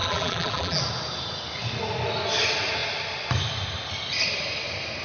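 Basketball dribbled on a hardwood gym floor during a game, with sneakers squeaking as players move. A sharp thud comes about three and a half seconds in.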